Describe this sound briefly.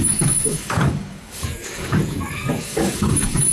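Automatic KN95 mask production line running.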